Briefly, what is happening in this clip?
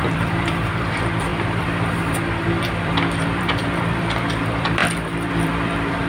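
Close-up eating sounds of a man chewing roast chicken and pulling the meat apart with his fingers, over a steady low hum.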